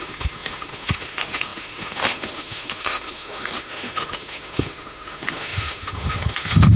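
Gir cattle moving about: scattered light knocks and clicks, with a louder low rumble near the end.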